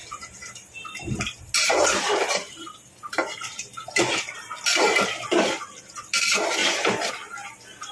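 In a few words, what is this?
spoon in pot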